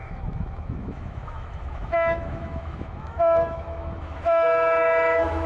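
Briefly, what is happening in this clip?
EMD WDG-4 diesel locomotive sounding its multi-tone horn in a run of short and long blasts as it approaches at speed.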